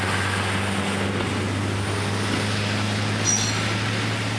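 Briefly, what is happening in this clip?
Engines of a van and cars idling at a level crossing.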